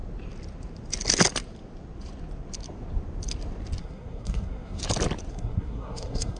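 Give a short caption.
Close handling noise as a hook and soft-plastic jig are worked out of a small snook's upper lip, the fish held in a lip grip: a run of small crackles and clicks.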